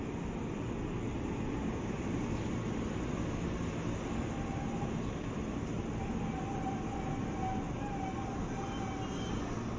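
Electric commuter train (KRL Commuter Line EMU) running by a station platform with a steady low rumble of wheels and running gear. A thin steady whine joins in about halfway through and drops out near the end.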